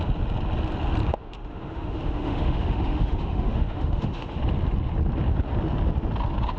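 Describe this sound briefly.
Wind rushing and buffeting the microphone of a camera carried on a mountain bike descending a trail, with occasional knocks and rattles from the bike over rough ground.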